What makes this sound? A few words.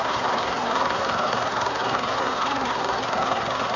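milling machine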